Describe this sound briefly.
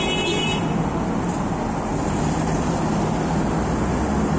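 Steady city road traffic: cars driving past with a continuous noise of engines and tyres on the road.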